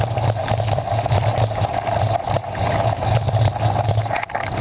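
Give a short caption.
Mountain bike riding over a dirt and gravel track, heard from a camera on a moving bike: a steady rumble of tyres on gravel and wind, with constant small rattles and knocks from the bike.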